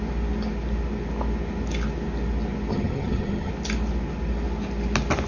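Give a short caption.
A person chewing a mouthful of pulled pork sandwich close to the microphone: soft, wet, squishy chewing with scattered mouth clicks and smacks, over a steady low hum.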